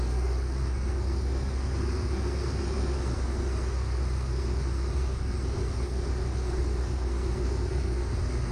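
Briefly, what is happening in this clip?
Piper PA-38 Tomahawk's four-cylinder Lycoming engine and propeller running at a steady power setting in flight, heard as a loud, unchanging drone inside the cockpit.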